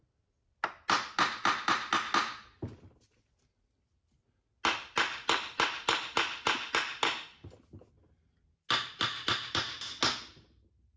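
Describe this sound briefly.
Light hammer taps on the aluminium right crankcase cover of a Honda ATC90 engine, to break it loose from the crankcase. The taps come in four quick runs of a few to about ten strikes each, with pauses between.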